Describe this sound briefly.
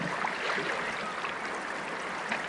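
Steady rush of river water flowing over stones, with faint small ticks and splashes scattered through it.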